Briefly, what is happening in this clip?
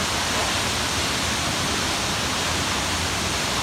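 Waterfall pouring steadily into its pool: an even, unbroken rush of falling water.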